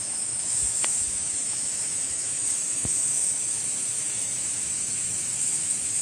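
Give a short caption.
Dense summer chorus of cicadas (semishigure), a steady high-pitched shrill from overhead with no break. A few faint ticks sound now and then beneath it.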